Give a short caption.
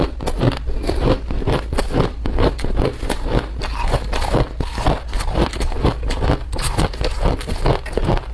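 Ice being bitten and chewed close to the microphone.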